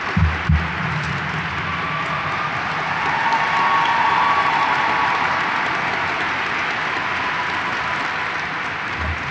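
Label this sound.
applause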